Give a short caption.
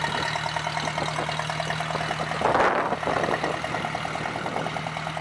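1965 John Deere 1010 tractor's four-cylinder gasoline engine running steadily at a low, even speed.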